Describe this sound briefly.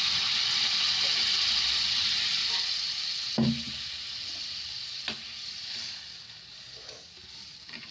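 Water poured into a hot kadhai of fried masala and peas sizzles loudly.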